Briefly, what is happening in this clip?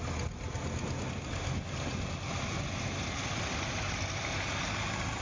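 Farm tractors, green John Deeres among them, driving past one after another, their engines running at a steady low drone.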